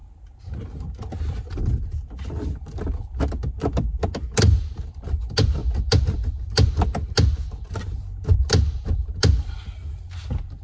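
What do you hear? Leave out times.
Plastic dash trim being handled and pressed into place.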